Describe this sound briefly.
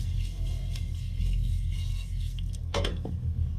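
Kitchen tap running into a pot of water in the sink as dishes are washed by hand.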